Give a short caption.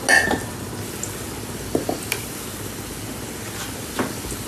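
Oil sizzling around battered potato rounds (mojos) frying in a stainless steel pan. Metal tongs click and tap against the pan about half a dozen times.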